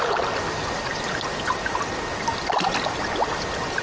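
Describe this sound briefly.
Loud, steady trickling water as picked up by a night trail camera's microphone, with a thin high whine that comes and goes.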